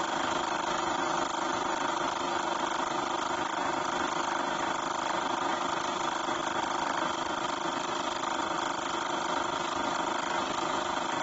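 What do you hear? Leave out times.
Super 8 film projector running steadily, a constant mechanical hum made of several steady tones, with the film's soundtrack not playing.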